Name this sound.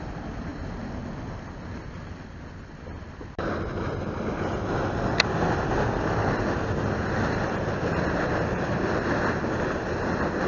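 ambient noise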